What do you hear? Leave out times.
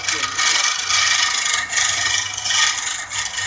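Hand chisel cutting into an old sal-wood workpiece spinning on a belt-driven wood lathe: a loud scraping noise in four long passes with brief pauses between them.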